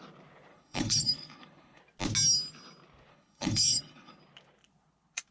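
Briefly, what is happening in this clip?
An M1 carbine firing nine semi-automatic .30 Carbine shots at an uneven pace, each a sharp crack with a trailing echo.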